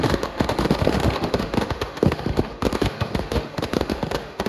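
Firecrackers packed inside a burning Dussehra effigy going off in a rapid, continuous crackle of bangs.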